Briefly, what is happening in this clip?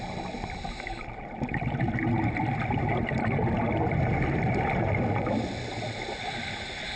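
Scuba regulator exhaust.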